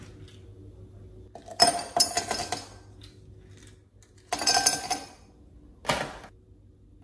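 Ice cubes tipped from a plastic bag clinking and clattering into an empty glass tumbler, in two bursts about three seconds apart, followed by one short knock.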